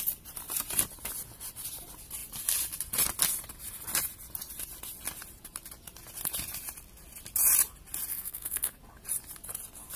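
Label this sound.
scraping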